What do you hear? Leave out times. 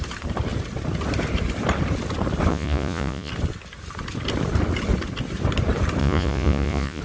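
Storm-force wind gusts buffeting the microphone, a heavy low rumble that swells and eases with each gust.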